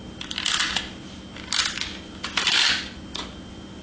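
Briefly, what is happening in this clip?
Double-sided tape runner applying tape to a piece of cardstock.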